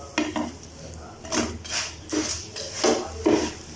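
Spatula and tongs knocking and scraping against a nonstick frying pan as a missi roti is turned over: a string of about eight short scrapes and taps.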